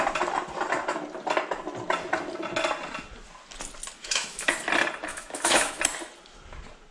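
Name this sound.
drain snake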